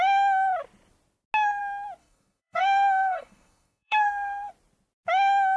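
A cat meowing five times in a row, about one call every 1.3 seconds; each meow holds a steady pitch and then falls away at its end.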